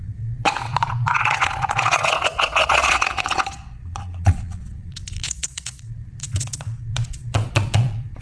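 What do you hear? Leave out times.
Close-up handling of plastic chewing-gum containers.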